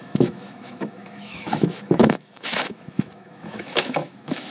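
Handling noise from a phone camera: a couple of sharp knocks and several short scuffs and rubs against the microphone as it is moved about.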